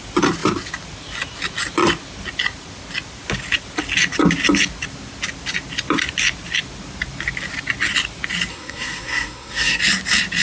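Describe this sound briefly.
Palette knife scraping and spreading paint across textured, gessoed paper: scattered short scrapes and a few sharp taps.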